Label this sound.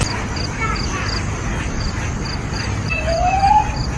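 cricket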